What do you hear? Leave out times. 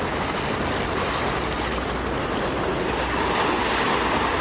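Gentle surf washing onto a sandy beach, a steady, continuous wash of water.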